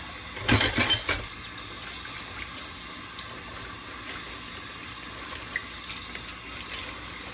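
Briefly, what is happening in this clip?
Plates, steel pots and pans clinking and knocking against each other as they are handled in a stainless steel sink and set into a dishwasher's wire racks.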